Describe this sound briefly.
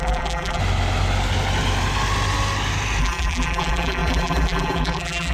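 Diesel engine of a Komatsu D20A crawler bulldozer running steadily under load as it pushes broken rock.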